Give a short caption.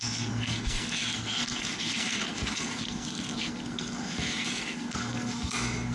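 Kitchen knife sliding along the skin of a mangrove snapper fillet on a plastic cutting board, separating the skin from the flesh: faint scraping with small clicks and crackles. A steady low hum runs underneath.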